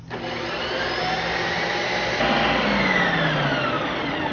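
Ninja Creami XL ice cream maker running a re-spin cycle, its motor driving the paddle through a frozen pint of ice cream with a loud, steady whir. It starts with a click just after the beginning, and its whine rises and then sinks in pitch over the second half.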